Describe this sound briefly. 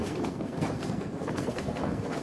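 Passenger train running along the track, heard from an open carriage window, with wind blowing on the microphone.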